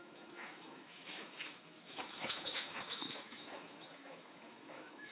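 A boxer chewing and mouthing a plush squeaker hippo toy, with a quick run of high squeaks about two seconds in.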